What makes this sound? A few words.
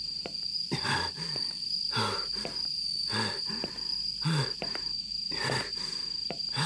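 panting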